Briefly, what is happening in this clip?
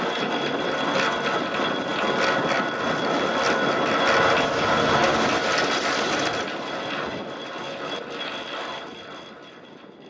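Gondola lift running over a tower's sheave wheels as the cabin passes the tower: a mechanical rumble with rapid clicking.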